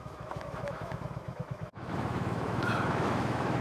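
Motorcycle engine idling with an even beat, then pulling away about two seconds in and running louder and steadier as the bike picks up speed.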